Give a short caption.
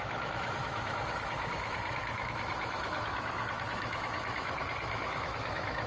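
Outboard motor running at low speed, a steady engine drone with a fine rattle, as a boat is maneuvered slowly in the water.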